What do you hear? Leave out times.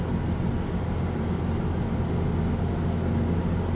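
A car driving steadily along a road, heard from inside: an even, low engine and tyre drone with no sharp changes.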